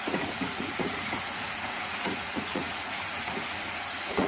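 Thick tomato and chilli chutney sizzling in a hot pan, with a silicone spatula stirring through it in short strokes.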